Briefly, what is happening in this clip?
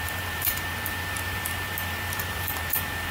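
Mostly near silence, broken by sparse light clicks and a short clatter of plastic K'nex pieces being handled and snapped together.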